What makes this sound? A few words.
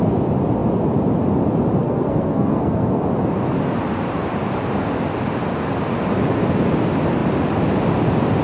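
ocean waves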